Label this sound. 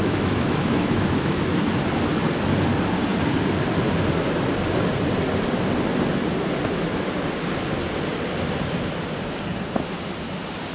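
stream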